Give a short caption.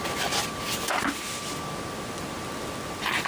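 Cardboard box and large paper sheets being handled: a few sharp taps and knocks with short rustles of paper sliding between them.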